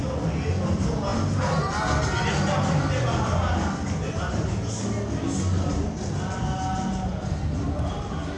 Havana, Cuba - Evening walk in La Habana Vieja
Early evening walk through Old Havana in the direction of El Capitolio.
March 2009